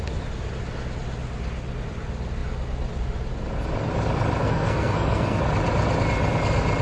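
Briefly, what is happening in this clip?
The de Havilland Canada DHC-4 Caribou's twin Pratt & Whitney R-2000 radial piston engines running as it taxis.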